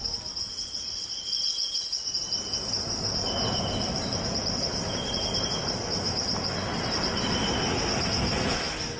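Insect chorus: a steady, pulsing high trill with shorter, lower chirps every second or so. Under it, the wash of breaking surf swells from about two and a half seconds in and stops just before the end.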